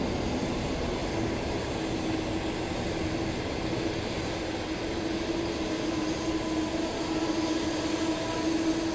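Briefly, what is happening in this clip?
A China Railway HXD3D electric locomotive and its passenger coaches rolling past, wheels running on the rails with a steady hum held through most of the pass.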